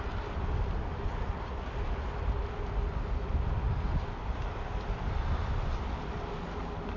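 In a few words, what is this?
road traffic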